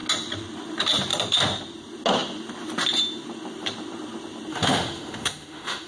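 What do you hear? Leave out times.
Metal clicks and clanks of hand tools and suspension hardware being handled while a shock absorber is unbolted from a snowmobile rear suspension. There are about eight sharp knocks at irregular intervals, with no motor running.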